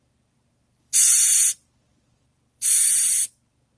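Madagascar hissing cockroach giving two short hisses about a second apart as a finger prods it: its defensive disturbance hiss, air forced out through its breathing pores.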